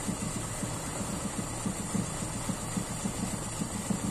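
Toyota Kijang Super's carburetted four-cylinder engine idling with an uneven, stumbling beat. The idle mixture is too lean, and a vacuum hose at the manifold seems to be leaking.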